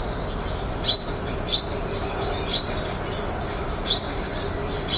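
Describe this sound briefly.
Sunbird calling over and over.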